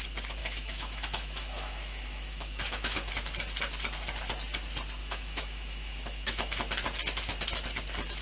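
A deck of oracle cards being shuffled by hand: quick, irregular clicking and pattering as the cards slide and tap against each other, heavier about two and a half seconds in and again through the last few seconds.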